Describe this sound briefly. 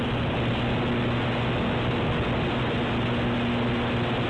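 Brushless electric motor and propeller of an RC Cub model plane running steadily in flight, a loud steady drone over rushing air, heard from the plane's onboard camera.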